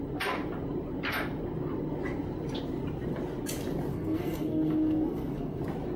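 Footsteps and sharp clicks on a hard floor in a tiled washroom, over a steady low hiss. The two loudest clicks come about half a second apart near the start, followed by fainter, scattered ticks.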